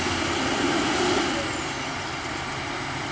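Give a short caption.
Heavy diesel engines of a Shantui DH17 bulldozer and a dump truck running steadily.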